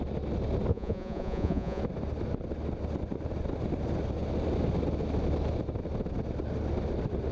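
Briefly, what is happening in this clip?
Loud, steady wind rumble on an exposed helmet-mounted microphone on a Honda CTX1300 motorcycle riding at speed, with a low steady hum beneath. The modular helmet's chin bar is raised, which the rider takes to be the cause of the wind noise.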